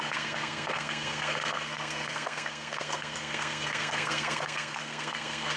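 Burning brush crackling, with many irregular sharp snaps and pops over a steady rushing hiss. A steady low hum runs underneath.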